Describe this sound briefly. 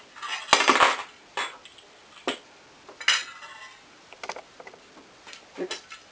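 Metal cutlery clinking and scraping on a plate as a slice of pizza is served and cut. The clicks are scattered.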